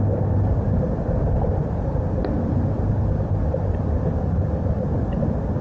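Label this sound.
ambient rumble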